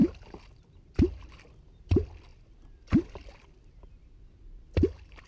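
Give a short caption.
Wooden catfish clonk struck into the water surface, each stroke a loud plop that rises in pitch.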